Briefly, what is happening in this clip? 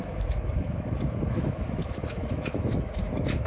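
Boat engine running with a steady low rumble, under irregular sharp clicks and knocks from the rod and reel as a hooked fish is played.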